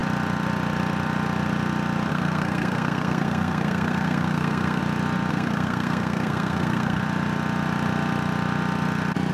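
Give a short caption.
Small gasoline engine of a hydraulic rescue-tool (Jaws of Life) power unit running steadily at a constant speed, driving the pump for the extrication tools.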